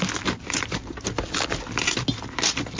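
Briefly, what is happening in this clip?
Slime worked by hand, in several short clips.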